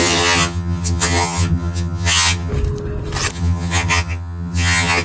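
Comic books in plastic bags being flipped through by hand in a box: the sleeves rustle and slide against each other, with a longer scrape at the start and a few short swishes after.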